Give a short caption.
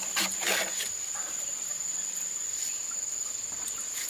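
Insects chirring in one steady high-pitched drone, with scattered knocks and clicks now and then.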